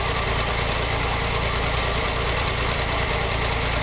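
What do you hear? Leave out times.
Small stationary diesel engine running steadily under load, belt-driving a seed-oil expeller.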